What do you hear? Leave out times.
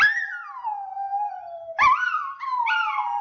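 A Boston Terrier–Boxer mix dog howling. It gives a few long howls that slide down in pitch.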